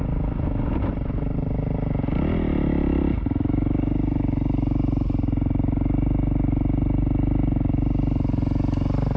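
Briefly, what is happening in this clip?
Dirt bike engine running as it rides over sand.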